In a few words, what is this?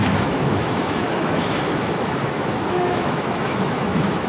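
room tone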